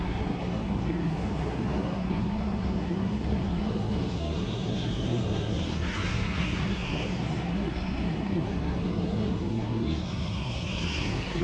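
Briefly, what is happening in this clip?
Indoor racing go-kart's engine running hard and steady.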